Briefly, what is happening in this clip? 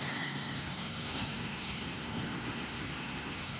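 DB-470PP plastic thermoforming machine running through its tray-forming cycle: a loud, steady hiss of compressed air with a few sharp knocks from the press and pneumatic cylinders.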